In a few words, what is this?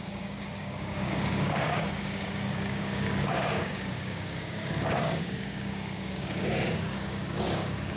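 wood chipper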